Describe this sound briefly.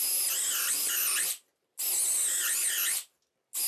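Parkside Performance 12V brushless cordless drill boring a series of holes into wood.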